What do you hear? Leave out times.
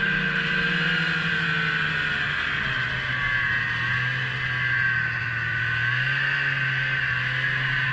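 Ski-Doo snowmobile engine under way.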